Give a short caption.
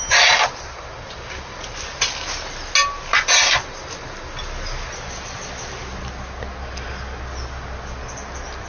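Metal serving spoon clinking and scraping against a metal serving tray and a ceramic plate as rice pilaf is dished out. There are a handful of sharp clinks, one ringing on briefly.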